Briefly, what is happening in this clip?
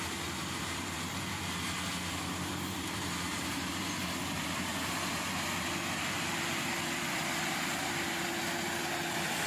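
Maxxi Bimo Evo Xtreme tracked rice combine harvester running steadily under load while harvesting, its engine note mixed with the clatter of the cutter and threshing machinery.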